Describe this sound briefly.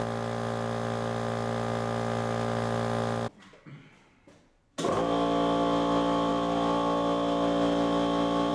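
Craftsman 26-gallon air compressor with a 1.5 hp direct-drive motor and a freshly rebuilt oil-free pump (new piston, cylinder and valve plate) starting up and running steadily, pumping up the tank.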